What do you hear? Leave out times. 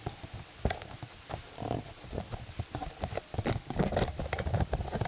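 Footsteps crunching through leaf litter and twigs on a forest floor.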